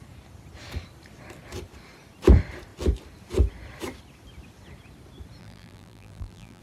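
Pumpkin being carved with a small hand carving tool: irregular dull knocks and thumps as the tool works into the pumpkin wall, the loudest three coming about half a second apart near the middle.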